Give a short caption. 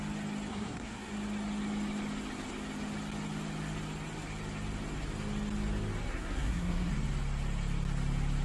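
Ceiling fan running at high speed while wobbling on its downrod: a steady rush of air and motor hum over an uneven low drone that shifts in pitch.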